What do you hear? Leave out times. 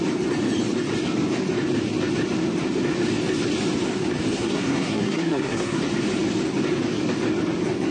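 Wheel-and-rail noise of a train running at speed, heard from the open walkway of a diesel locomotive.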